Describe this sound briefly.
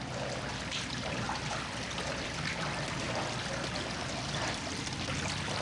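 Water pouring and splashing steadily down a sewer shaft, with small splashes and knocks scattered through it.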